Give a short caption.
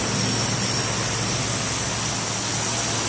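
Turboprop engines of several C-130 Hercules transport aircraft taxiing in a line.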